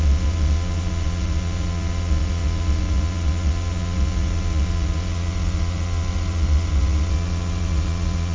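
Steady electrical mains hum with a faint hiss in the sound feed; a light pulsing in the hum stops about a second in.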